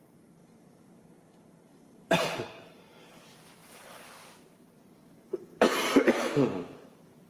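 A person coughing: one sharp cough about two seconds in, then a short run of harsher coughs near the end.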